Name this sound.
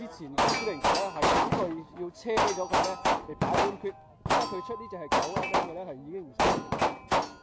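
gunfire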